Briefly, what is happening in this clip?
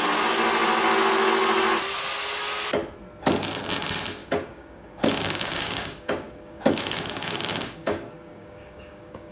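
MIG welder crackling in short bursts, stitch-welding a new steel sill section.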